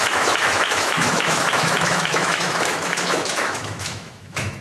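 Audience and panel applauding with a dense clatter of hand claps that dies away about four seconds in, followed by a single thump.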